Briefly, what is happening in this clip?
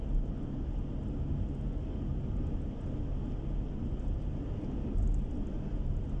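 Steady low rumble of a car's engine and tyres on the road, heard from inside the cabin while driving at a steady speed, with a few faint knocks along the way.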